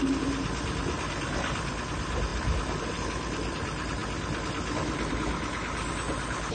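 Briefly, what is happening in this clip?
Engine of a railway track-laying machine idling steadily.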